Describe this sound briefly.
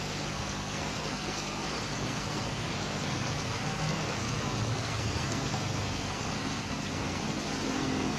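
Water churning and bubbling steadily in a crowded koi holding tank, with a faint low hum underneath.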